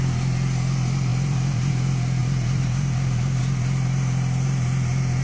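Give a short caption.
Motorcycle engine idling steadily.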